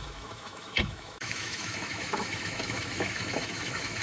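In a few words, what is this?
wood strikes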